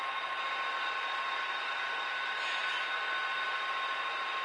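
HO scale model train running on the layout track: a steady whirring hiss with a constant thin high whine, and a short brighter rustle about two and a half seconds in.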